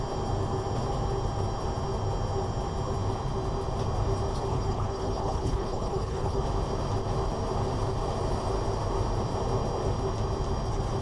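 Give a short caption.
Inside the cab of a BDZ class 45 electric locomotive running at line speed: a steady, even rumble of the running gear on the track, with a constant hum and a faint high whine over it.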